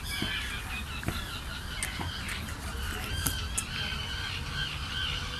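Birds calling over and over in short, wavy calls, with a few light clicks.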